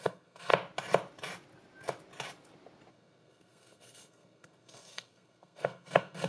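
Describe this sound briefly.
Chef's knife chopping garlic cloves on a plastic cutting board.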